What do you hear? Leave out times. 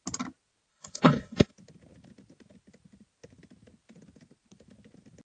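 Typing on a computer keyboard, faint.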